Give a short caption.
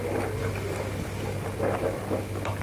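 Close-up eating sounds: chewing and biting with frequent short, sharp mouth clicks and smacks as bhature and shahi paneer with rice are eaten by hand, over a steady low electrical hum.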